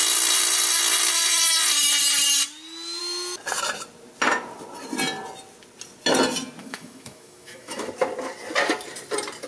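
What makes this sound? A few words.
power tool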